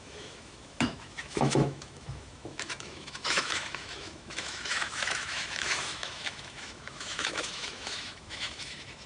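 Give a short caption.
Paper scraps and card being handled and shuffled: on and off rustling and crinkling.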